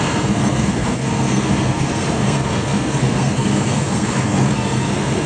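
Heavy farm machinery running steadily: an even low engine hum with a dense, constant noise over it.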